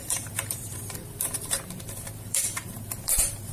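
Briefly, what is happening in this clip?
Irregular plastic clicks and taps from fitting a 9-volt battery into the back of a handheld LCD multimeter, as the battery clip is pressed on and the case and stand are handled. A few of the clicks are sharper and louder than the rest.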